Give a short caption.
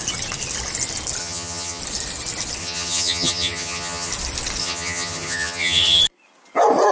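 A few short songbird chirps over a steady hiss of trickling water.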